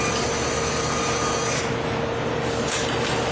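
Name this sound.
electric motor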